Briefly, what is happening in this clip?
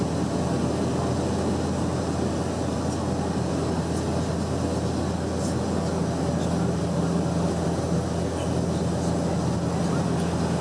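Steady in-flight cabin drone of a Bombardier Dash 8-400's Pratt & Whitney Canada PW150A turboprops and six-bladed propellers, heard inside the cabin beside the engine: an even low hum with a steady propeller tone.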